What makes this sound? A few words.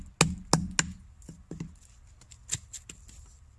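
machete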